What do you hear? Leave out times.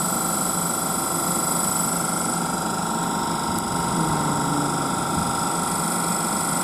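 Class 387 Electrostar electric multiple unit standing at the platform, its onboard equipment running with a steady hum and several high, steady whining tones.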